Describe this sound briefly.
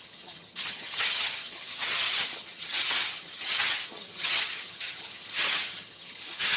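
Hand broom sweeping a wooden platform.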